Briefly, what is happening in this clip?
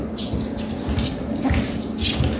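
Papillon puppies scuffling as they wrestle on a vinyl floor: scattered soft thumps and scrabbling paws, with a few louder knocks.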